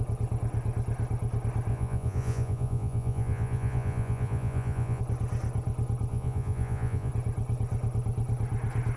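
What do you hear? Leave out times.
Kawasaki Vulcan S's 649 cc parallel-twin engine running at low, steady revs with an even pulse as the bike is ridden slowly, with a few faint knocks.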